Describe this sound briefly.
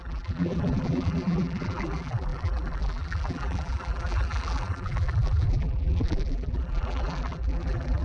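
Wind buffeting the microphone while skiing downhill, mixed with skis hissing and scraping over packed snow; the noise swells and dips unevenly.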